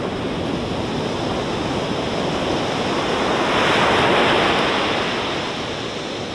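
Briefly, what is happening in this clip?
Atlantic ocean surf breaking on a sandy beach: a steady rush of waves that swells and falls in slow surges.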